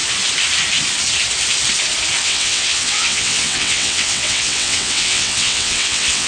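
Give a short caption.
Steady rain falling, an even hiss of drops.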